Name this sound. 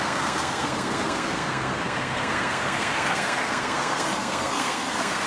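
road traffic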